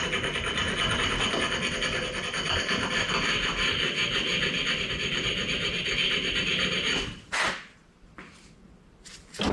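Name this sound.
valve grinding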